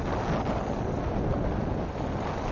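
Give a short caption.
Motorcycle riding uphill, wind buffeting the microphone over the engine.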